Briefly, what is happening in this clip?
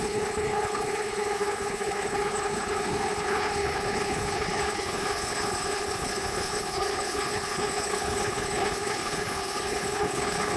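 FPV quadcopter's electric motors and propellers whining steadily in flight.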